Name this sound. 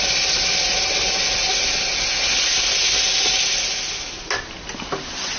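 wood lathe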